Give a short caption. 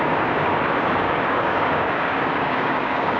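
Kärcher automatic car wash heard from inside the car: water spraying onto the glass and body while the wash machinery runs.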